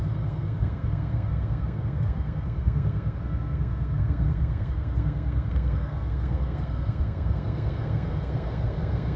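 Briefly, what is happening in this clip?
Inside a Bombardier BTC-1B commuter rail coach running at speed: the steady low rumble of wheels on the rails, with a faint steady high hum.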